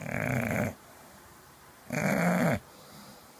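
English bulldog snoring in its sleep: two snores about two seconds apart, the second louder.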